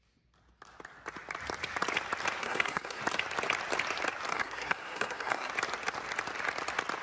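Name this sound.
applause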